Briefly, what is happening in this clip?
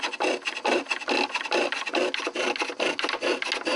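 A wooden-framed scroll saw's fine blade cutting a curve in a thin wooden board.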